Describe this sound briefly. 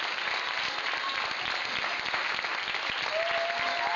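Audience applause, a dense steady clapping.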